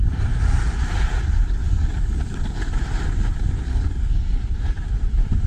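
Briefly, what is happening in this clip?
Wind buffeting a ski-mounted action camera's microphone during a descent, a steady low rumble.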